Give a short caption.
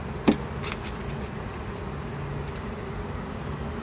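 Honeybees buzzing steadily around an opened hive box. A few sharp clicks of the metal hive tool against the wooden frames.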